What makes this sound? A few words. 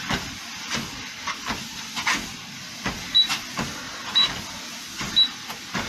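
treadmill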